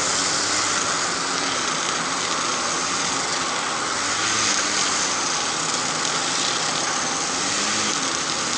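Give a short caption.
String trimmers (weed eaters) running at a distance, their engine note rising and falling as they rev while cutting tall grass, over a steady hiss.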